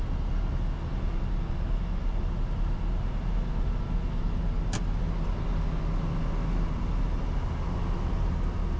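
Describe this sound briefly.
Mercedes-Benz Atego 1024 truck's diesel engine running under way, a steady low rumble whose pitch shifts a few times as the engine speed changes. Several sharp clicks or knocks come at irregular moments.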